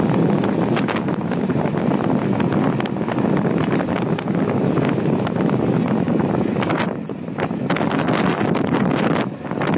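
Heavy wind buffeting the phone's microphone from riding an e-bike at speed: a loud, gusty rush with flutter, easing briefly twice near the end.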